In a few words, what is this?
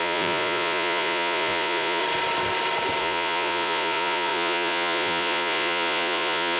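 angle grinder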